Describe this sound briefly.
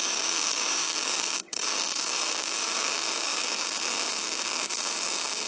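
MIG welder arc crackling and hissing in runs.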